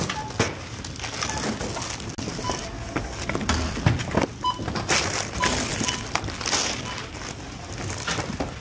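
Checkout barcode scanner giving several short beeps as items are scanned, over clatter from the goods being handled and store background noise.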